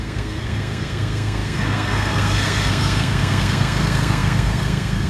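A motor vehicle passing: a low engine hum with tyre hiss that swells about one and a half seconds in and fades near the end.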